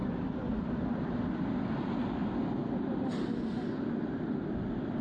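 Boeing 777 Freighter taxiing past, its GE90 turbofan engines running at low taxi power in a steady jet rumble. A short hiss comes a little past halfway through.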